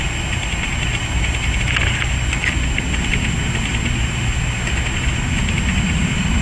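Steady low outdoor background rumble with a constant high hiss, broken by a few short sharp clicks about one and a half seconds in and again near the end.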